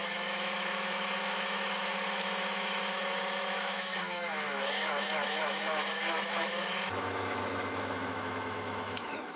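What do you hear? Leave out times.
Bench drill press starting up abruptly, its motor running with a steady hum while a small twist drill bit cuts into a small metal lighter part, with wavering squeals from the bit as it bites.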